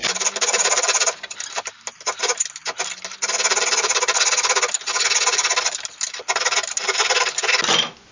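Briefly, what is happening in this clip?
Leatherman Rebar multitool's small saw blade cutting a strip of pine by hand.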